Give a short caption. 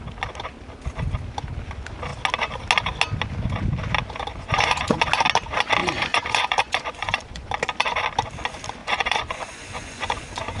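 Mountain bike rattling and clattering over rough rock.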